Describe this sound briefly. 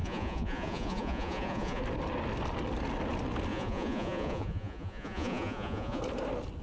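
Mountain bike riding fast down a gravel trail: wind rushing over the microphone and tyres crunching on gravel, with a stream of small clicks and knocks as the bike clatters over bumps. The level dips briefly a few times, around the turns.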